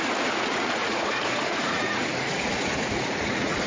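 Shallow rocky stream running fast over and between stones, a steady rushing, splashing flow of water. A brief low thump comes near the end.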